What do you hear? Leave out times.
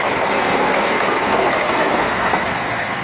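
Diesel-hauled passenger express passing close at speed, its carriage wheels clattering over the rail joints in a rapid run of clicks with a steady high whine underneath.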